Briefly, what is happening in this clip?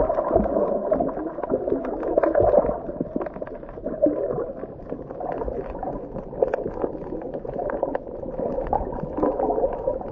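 Muffled underwater noise from a camera held below the surface: a steady dull rushing and gurgling of water.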